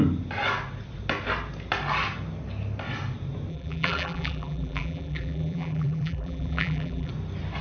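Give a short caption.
Metal spoon scraping and clinking against a frying pan as fried rice is scooped up to eat, in irregular short strokes.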